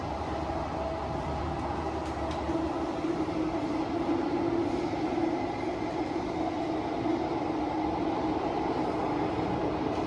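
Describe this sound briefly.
Inside a Kawasaki–CRRC Qingdao Sifang CT251 metro train car running at speed: a steady rumble of the moving train, with a humming tone that swells and eases a little.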